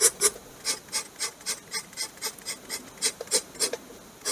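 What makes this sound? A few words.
pencil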